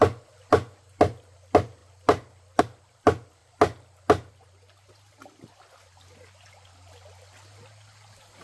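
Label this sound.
hammer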